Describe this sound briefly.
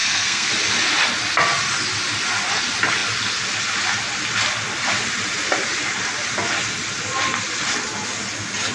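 Mutton liver pieces sizzling in oil on a tawa, with scattered pops and clicks as a wooden spatula stirs them.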